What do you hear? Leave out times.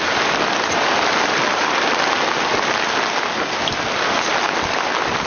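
Heavy rain falling on a fabric canopy tent overhead, a loud, steady rush of noise with no letup.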